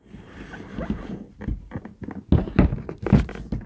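Rustling of wrapping being pulled off a box by hand, then a few sharp knocks of handling in the second half.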